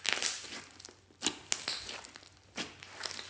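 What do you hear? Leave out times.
Hands squeezing and kneading a thick pink slime with small coloured beads mixed in. It makes a rapid, irregular run of sharp crackles, pops and squelches as air pockets burst.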